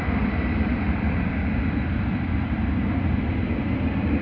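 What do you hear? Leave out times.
Jet airliner's engines roaring overhead and fading away as the plane flies off, with a thin, steady high whine held above the rumble.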